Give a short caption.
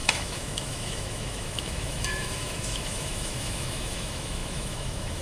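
Boiled rice being tipped from a bowl into an oiled aluminium pot and spread with a slotted spoon, over a steady hiss.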